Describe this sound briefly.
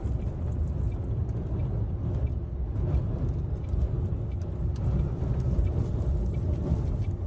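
Road noise inside a moving vehicle's cab in a sandstorm: a steady low rumble.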